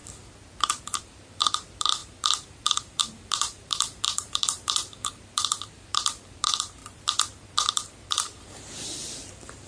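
Long fingernails tapping on the face of a light-up pocket watch: a quick run of sharp, slightly ringing clicks, about three a second. The taps start about half a second in and stop a little before the end.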